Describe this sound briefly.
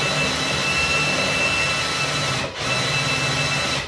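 Cordless drill running against the car body's sheet metal, drilling out spot welds.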